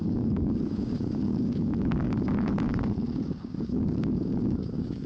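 Loud wind rush buffeting the microphone of a skier's action camera running downhill, with skis scraping over the packed snow, most clearly about two seconds in.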